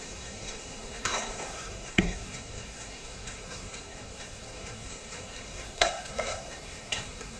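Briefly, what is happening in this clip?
A metal spoon clinking and tapping against a metal baking tray as syrup is spooned over baked pakhlava.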